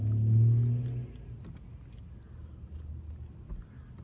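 A woman hums a closed-mouth "mmm" for about a second. After it comes quiet chewing of an açaí bowl, with a few faint clicks from her plastic spoon.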